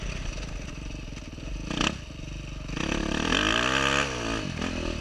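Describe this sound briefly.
Dirt bike engine ridden hard, its pitch rising and falling again and again as the rider throttles up and backs off, with heavy wind rush on the helmet-mounted microphone.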